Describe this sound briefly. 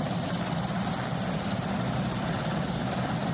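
RAF Westland Sea King helicopter running on the ground, its twin Gnome turboshaft engines and turning rotors making a steady, unchanging drone.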